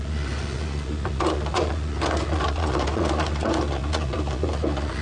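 Small screwdriver driving screws into a plastic RC car body, with a string of irregular light clicks and taps of metal on plastic over a steady low hum.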